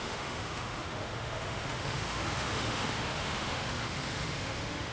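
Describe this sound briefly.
Road traffic noise at a busy junction: a steady rush of passing cars and vans.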